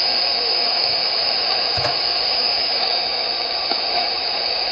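Steady static hiss from a Radioberry software-defined radio receiver tuned to 75-metre SSB, with no station talking at the moment. A faint click comes about two seconds in.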